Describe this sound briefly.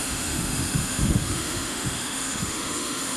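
Vertical injection molding machine running with a steady hum and hiss.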